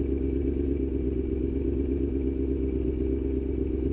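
Honda CBR600F4i's inline-four engine idling steadily while the motorcycle waits at a stop.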